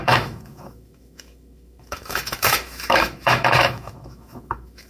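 Deck of oracle cards being shuffled by hand: a short burst of crisp card clicks at the start, a pause, then a longer run of rapid clicks from about two seconds in to about four seconds.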